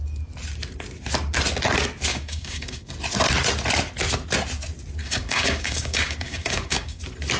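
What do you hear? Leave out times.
Tarot cards being handled and drawn from the deck, a run of short snaps and taps as cards are flicked and laid down on a marble tabletop.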